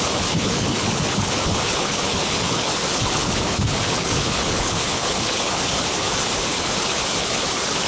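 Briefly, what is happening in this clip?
Rain falling steadily on a tin roof, an even patter.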